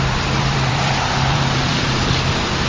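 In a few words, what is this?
engine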